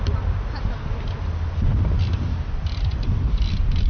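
BMX bike rolling across a ramp: a steady low rumble of the tyres on the ramp surface, with light clicks and rattles from the bike.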